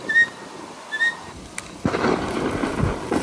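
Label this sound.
shotgun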